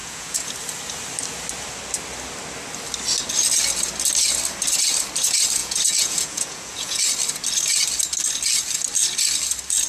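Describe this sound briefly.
Light metal clinking and rattling from bicycle parts being handled while a tyre is re-seated and re-inflated.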